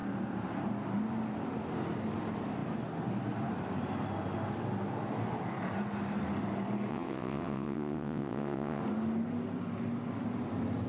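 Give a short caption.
Several V8-engined BriSCA F1 stock cars running on a shale oval, a dense, continuous engine noise whose pitch keeps rising and falling as the cars accelerate and lift off around the track.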